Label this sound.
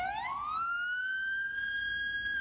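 siren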